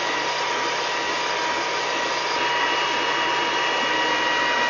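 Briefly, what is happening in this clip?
xTool D1 Pro 20W laser engraver running while engraving: the laser head's cooling fan whirrs with a steady whine.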